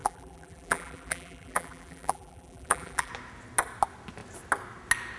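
Table tennis rally: the ball clicking off the table and the paddles in turn, about two hits a second, in a large gym hall.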